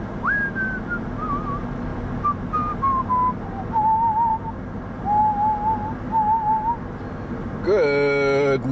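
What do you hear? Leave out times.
A person whistling a slow tune, one note at a time with small slides between pitches, over the steady road and engine noise inside a moving car's cabin.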